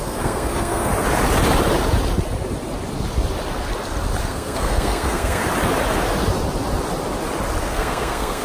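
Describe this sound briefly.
Small wind-driven waves on Lake Superior breaking and washing up a sandy shore.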